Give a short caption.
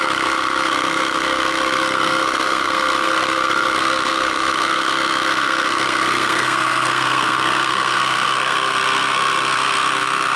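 Kitchen vacuum sealer's pump running steadily on its normal-speed, dry-food vacuum-seal cycle, drawing the air out of a bag so the plastic shrinks tight around the food.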